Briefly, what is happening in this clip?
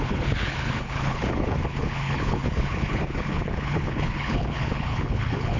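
A vehicle engine running steadily on the move, with a continuous rush of wind and road noise, heard from an open-sided passenger seat.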